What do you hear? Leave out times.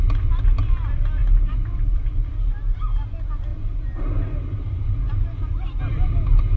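Scattered voices of spectators and players calling and chatting over a steady heavy low rumble, with a few sharp clicks early on.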